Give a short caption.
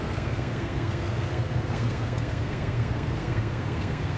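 Steady street traffic rumble of passing motor vehicles.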